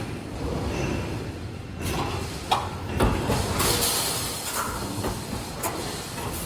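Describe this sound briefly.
BRC wire mesh welding machine running: a constant mechanical din with irregular sharp knocks and short rushes of high-pitched hissing as it welds and advances the heavy steel mesh.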